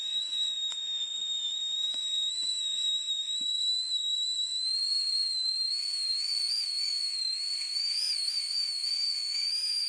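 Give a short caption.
Kelly Kettle whistling at the boil: one steady high whistle that slowly rises in pitch and wavers slightly, with faint crackles from the wood fire beneath it.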